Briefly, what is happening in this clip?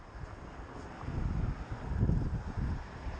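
Spinning reel and rod rattling and scraping as a hooked yellowtail snapper is reeled up to a bridge, with wind on the microphone.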